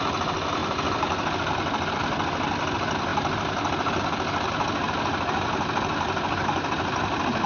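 Diesel tractor engine running steadily.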